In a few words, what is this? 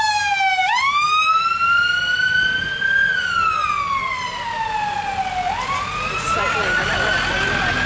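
siren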